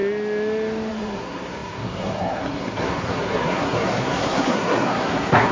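Ocean surf washing on the shore, with wind on the microphone. A voice sounds briefly at the start, and there is a short sharp knock near the end.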